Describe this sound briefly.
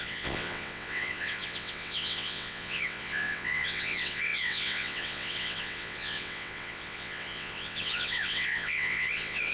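Many birds chirping and singing together in a woodland chorus, with a steady low hum underneath.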